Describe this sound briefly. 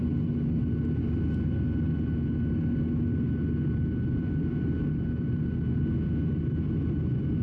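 Cabin noise of a Boeing 737-900 in its climb after takeoff: the CFM56-7B turbofan engines running steadily at climb power, a loud low rumble with a steady hum and thin whining tones above it.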